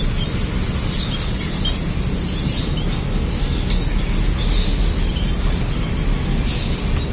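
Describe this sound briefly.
Munias and other small finches in an aviary chirping in short, scattered calls, over a steady low background noise.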